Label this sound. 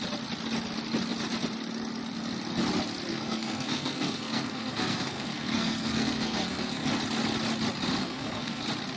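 aircraft engine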